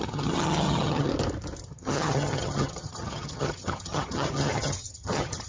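Gravel pouring out of a plastic bucket onto a dirt driveway, a rattling rush of stones in two spells: the second starts about two seconds in and thins out near the end.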